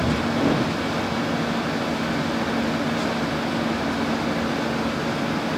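Interior noise of a Solaris Urbino 18 articulated city bus on the move: a steady drivetrain hum over road and tyre noise, with a brief louder rumble about half a second in.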